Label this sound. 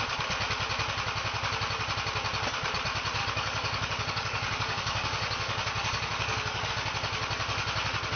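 tractor engine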